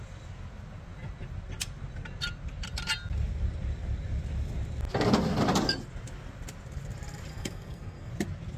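Steel tools clinking and knocking against a bulldozer final drive's sprocket hub, several sharp clinks a few seconds apart over a steady low rumble. About five seconds in, a louder noisy rush lasts about a second.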